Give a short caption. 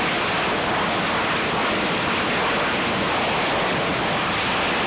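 F/A-18 twin jet engines running on an aircraft carrier's flight deck: a steady, loud roar with high whining tones.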